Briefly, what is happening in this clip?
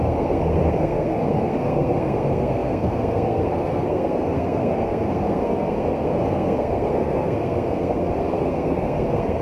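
River water rushing steadily over a small weir and through shallow rapids.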